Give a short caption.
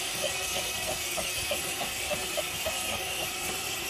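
Standing 15-inch gauge steam locomotive Doctor Syn, a 4-6-2 Pacific, with steam hissing steadily from the front of its cylinders.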